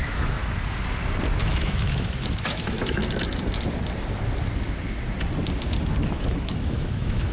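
Wind buffeting the microphone of a bicycle-mounted camera while riding, over a steady low rumble, with scattered light clicks and knocks.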